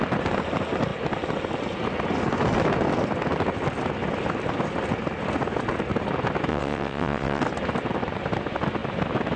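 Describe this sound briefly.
Engineless soapbox cart running fast downhill on asphalt: a loud, steady rolling rumble and rattle from its wheels on the road, mixed with wind buffeting the onboard microphone.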